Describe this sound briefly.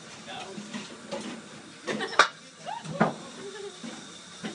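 A lump of sodium fizzing on water in a glass beaker as it gives off hydrogen, with a couple of small pops.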